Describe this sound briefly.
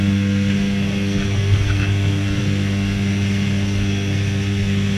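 Jump plane's propeller engines droning steadily inside the cabin, with wind noise coming through the open door and a few small knocks.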